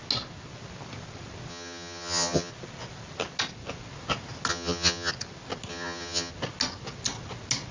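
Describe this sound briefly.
Close-up eating sounds.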